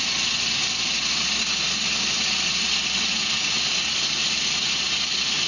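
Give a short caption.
Engine-driven walk-behind concrete slab saw cutting road pavement: a steady, loud high hiss and whine over the running engine, whose low note dips and shifts a few times.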